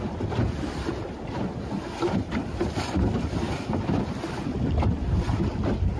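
Wind buffeting the microphone over water rushing and splashing along a small sailing dinghy's hull, with irregular slaps about once a second as the bow meets the waves of a container ship's wake.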